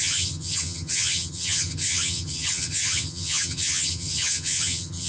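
Steel knife blade rubbed back and forth on an oiled India stone, a rhythmic rasping at about two strokes a second. The strokes are grinding the edge bevel to raise a burr.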